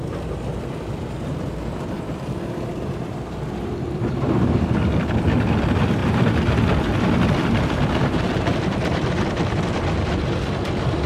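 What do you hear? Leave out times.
Automatic car wash heard from inside the car.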